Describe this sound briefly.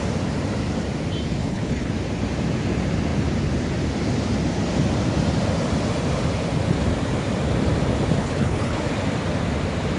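Heavy surf from a storm-rough sea breaking on the shore and against rock boulders: a continuous wash of breaking waves that swells now and then as a big wave comes in.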